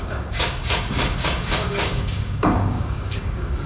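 Airsoft gunfire: a quick run of sharp shots at about five a second, then a louder single shot a little past halfway and a fainter one soon after.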